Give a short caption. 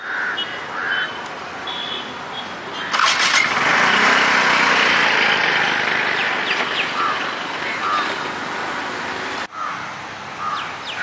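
Outdoor ambience with birds chirping.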